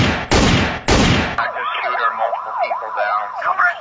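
Three gunshots in quick succession, about half a second apart, each with a long ringing tail. They are followed by several overlapping emergency sirens wailing up and down.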